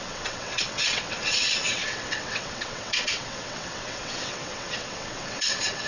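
Small steel lathe parts clicking and clinking together as a shaft and its little gear housing are handled and fitted by hand. There are a few light clicks and a short scraping rattle about one and a half seconds in, then two clicks around three seconds. A sharper click near the end is the loudest.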